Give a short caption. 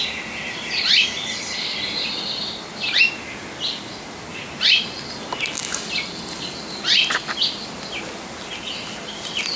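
Small birds chirping in short, scattered calls over faint, steady outdoor background noise.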